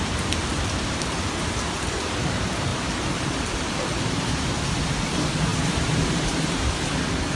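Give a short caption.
Steady hurricane rain and wind making a broad, even hiss.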